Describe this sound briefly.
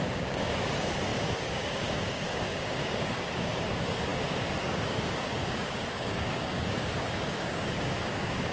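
Ocean surf breaking on a rocky shore, a steady rush of waves, with wind buffeting the microphone.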